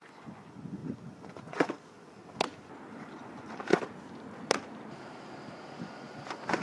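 Softball pitching practice on a dirt field: several sharp pops spaced a second or so apart, among them a change-up pitch smacking into the catcher's mitt, over steady outdoor background noise. A faint, steady high tone joins past the middle.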